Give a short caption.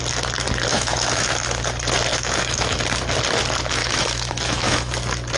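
Clear plastic packaging bag crinkling and rustling in the hands as it is handled and worked open.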